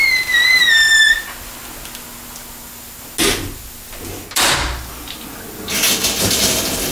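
Door hinge squeaking in a high, wavering creak as an interior door swings shut, followed by two sharp knocks a little over a second apart. A steady hiss sets in near the end.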